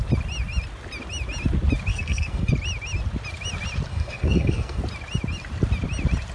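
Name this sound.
call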